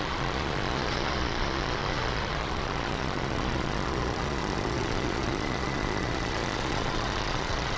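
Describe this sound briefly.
Paramotor engine running at a steady speed.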